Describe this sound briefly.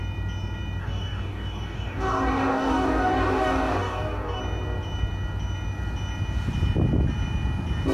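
Nathan K5LLA five-chime air horn on a Union Pacific EMD SD70ACe sounding the grade-crossing signal.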